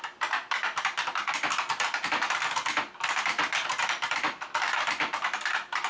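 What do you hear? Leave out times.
Fast, continuous typing on a Unicomp UltraClassic buckling-spring keyboard: a dense stream of clicky keystrokes, broken now and then by brief pauses.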